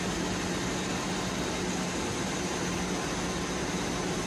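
Trains at a platform: a steady low engine hum over an even rushing noise as a GWR Class 800 train pulls away beside a standing diesel multiple unit.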